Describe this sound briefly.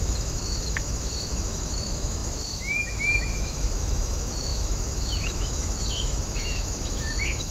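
Woodland birdsong.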